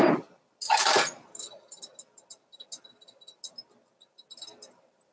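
A sharp knock, then a short scraping clatter about a second in, as a cast-iron skillet and oil bottle are handled on an electric coil stove. After that come sparse faint ticks and crackles from avocado oil just poured into the smoking-hot skillet and swirled to coat the bottom.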